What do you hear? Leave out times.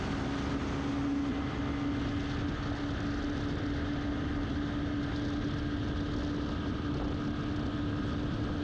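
Wind over the microphone and a Yamaha FZ V3's single-cylinder engine running steadily at highway speed, with one steady engine tone under the wind.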